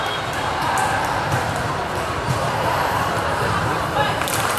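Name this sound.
ball bounce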